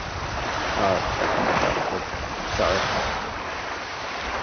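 Waves washing on a sandy shoreline with wind on the microphone, a steady noisy wash; a word or two spoken briefly.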